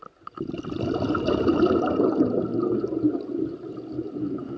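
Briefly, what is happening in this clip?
Underwater water noise heard through a submerged camera.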